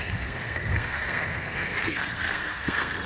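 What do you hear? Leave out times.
Steady rushing and splashing of the bow wave along a sailing boat's hull as it moves through the water.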